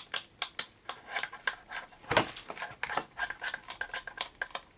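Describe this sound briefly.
Irregular small clicks, taps and knocks of a screwdriver working screws out of a DJI Robomaster S1's plastic gimbal housing while the housing is handled.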